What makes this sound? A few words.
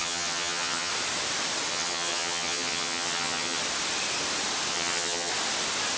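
waterfall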